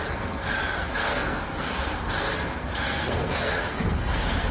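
A man panting hard and fast, about two to three breaths a second, recovering after an all-out workout. A single small knock about three seconds in.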